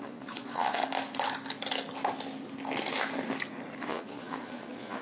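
Panipuri being bitten and chewed: crisp fried puri shells crunching and crackling in the mouth with wet chewing, one sharp crunch a little over two seconds in. A steady low hum runs underneath.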